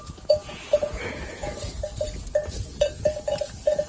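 Bells on a grazing flock of sheep clinking faintly and irregularly.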